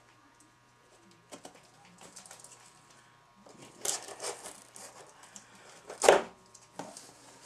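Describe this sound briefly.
Cardboard shipping box being handled and cut open at one end with a pocket knife.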